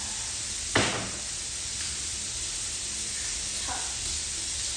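A kitchen wall cabinet door shutting with a single sharp knock about half a second in, over a steady low background hum.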